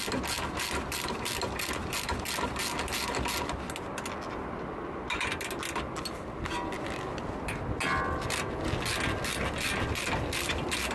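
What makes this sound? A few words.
ratchet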